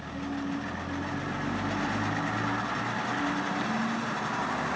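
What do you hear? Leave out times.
Diesel railbus idling.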